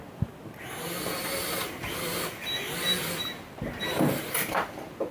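Small toy quadcopter's motors whirring steadily for about three seconds as it flies. The whir stops, and two sharp knocks follow about three and a half seconds in as the drone comes down onto the floor.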